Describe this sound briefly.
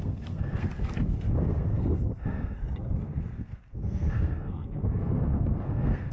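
Wind buffeting a helmet camera's microphone in a loud, steady rumble.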